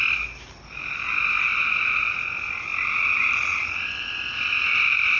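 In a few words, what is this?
trilling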